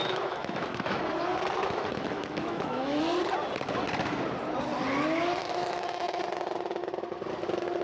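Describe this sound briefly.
Turbocharged Toyota 1JZ straight-six in a drifting BMW E36, revving hard over and over.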